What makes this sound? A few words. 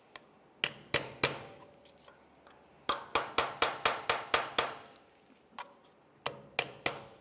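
hammer and punch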